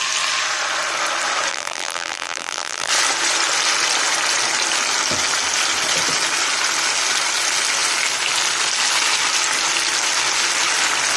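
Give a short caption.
Marinated chicken pieces sizzling as they are dropped into hot oil in a kadai.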